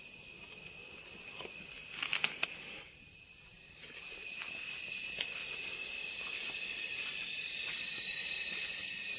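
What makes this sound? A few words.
insects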